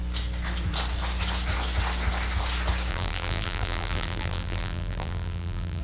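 Scattered hand clapping from a few people, irregular claps for about five seconds, starting just after the beginning and stopping near the end.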